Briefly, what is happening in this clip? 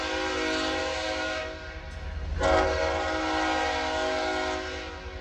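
Diesel locomotive's multi-chime air horn sounding a series of long blasts as the train approaches a road grade crossing.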